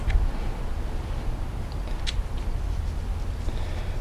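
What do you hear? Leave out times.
Screwdriver working screws on a .22 rifle's metal parts.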